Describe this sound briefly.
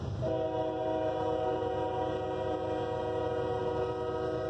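Diesel freight locomotives' air horn sounding at a grade crossing: a short blast.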